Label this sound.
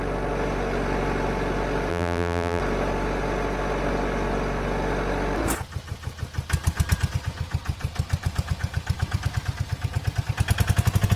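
engine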